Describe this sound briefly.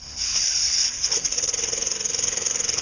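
Small brass oscillating-cylinder ('wobbler') model engine running fast, its exhaust a steady, rapidly pulsing hiss.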